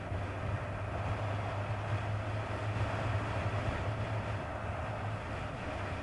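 1999 Kawasaki ZX-9R's inline-four engine running steadily at cruising speed as a low, even hum, mixed with wind and road noise rushing over the microphone.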